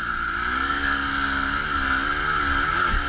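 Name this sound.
dirt bike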